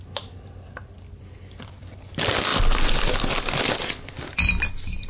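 Foil biscuit bag crinkling loudly for about two seconds as it is tipped, then small savoury biscuits dropping onto a ceramic plate with a few light clicks and clinks near the end.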